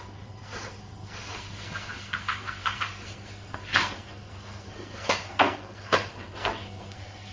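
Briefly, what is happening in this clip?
Scattered light clicks and clinks of small hard objects being handled.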